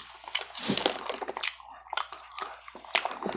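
Close-miked wet chewing of gum: irregular smacking and clicking mouth sounds in quick succession.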